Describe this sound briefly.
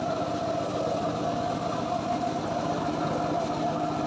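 Homemade engine-driven circular saw bench running steadily, its blade spinning free with a constant ringing hum.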